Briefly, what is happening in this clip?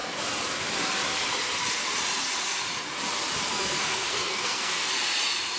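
Steam hissing steadily as it escapes low around the front cylinders of a 4-8-2 steam locomotive, easing briefly a few times.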